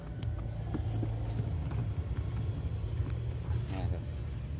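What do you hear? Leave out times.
Steady low hum of a car engine idling, with light knocks and rustling as the carpeted boot-floor board of a Honda Brio is handled and lifted.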